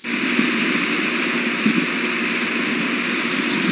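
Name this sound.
wind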